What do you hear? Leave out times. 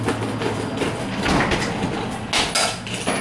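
Kitchen clatter: a string of irregular knocks and clanks from cooking work, with a knife chopping on a cutting board and pots and utensils handled at the stove.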